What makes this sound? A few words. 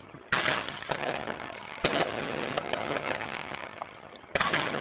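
fireworks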